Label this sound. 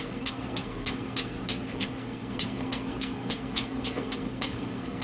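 clicks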